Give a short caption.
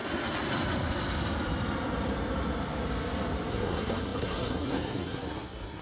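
A Boeing 747-400 freighter's four GE CF6-80C2 turbofans roar loudly as it flies low overhead on landing approach, gear down. Thin whining tones ride on the rush and slide gradually down in pitch as the jet passes.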